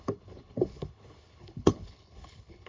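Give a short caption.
Table knife cutting a block of butter on a ceramic plate.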